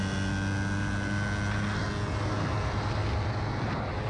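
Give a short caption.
Kawasaki Ninja 300's parallel-twin engine running at high revs under steady throttle, heard from the bike with wind rushing over the camera.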